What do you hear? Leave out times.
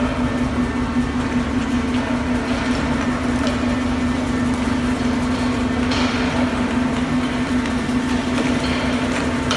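Earthquake shake table running under a concrete building model: a loud, steady machine hum with a fast low rattle of the vibrating table and model underneath.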